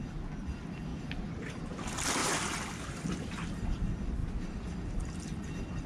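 Seawater sloshing among concrete breakwater blocks: a steady low rumble, with one louder rushing splash about two seconds in that lasts under a second.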